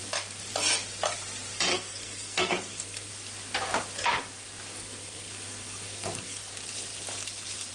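Diced onions and grated carrots sizzling in clarified butter in a frying pan. In the first half there is a series of about eight short scrapes and knocks as a knife pushes the carrots off a cutting board into the pan. After that the sizzling goes on steadily while the vegetables are stirred.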